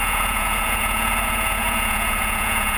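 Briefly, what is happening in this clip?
Motorcycle engine running steadily at riding speed, mixed with wind and road noise on the bike-mounted camera.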